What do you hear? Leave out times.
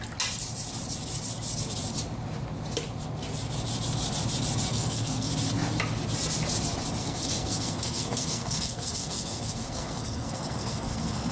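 A sanding block rubbed quickly back and forth along the carbon-steel blade of a 1950s Sabatier chef's knife, scouring the rust and tarnish off the old steel.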